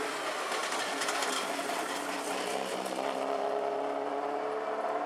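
Subaru Impreza WRC rally car's turbocharged flat-four engine under power on a closed street stage, with a few sharp cracks about a second in. The engine then settles into a clear, steady note that climbs slightly as the car pulls away.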